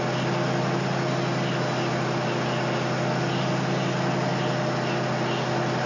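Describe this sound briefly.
Diesel engine of a train standing at the platform, idling steadily as a constant drone with a low hum and a few held tones.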